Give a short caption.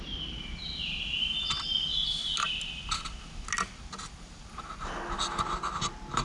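Scattered scrapes, knocks and shoe scuffs on concrete and debris as a person in canvas sneakers clambers through a gap in a concrete wall and moves about a bare concrete chamber.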